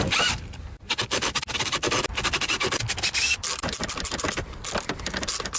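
A cordless drill bit grinding out a broken steel bolt in a car's fender bolt hole, then an M6 x 1.0 tap being turned into the hole to cut new threads. A short noisy burst comes first, then a rapid, irregular run of scraping and clicking of steel on steel.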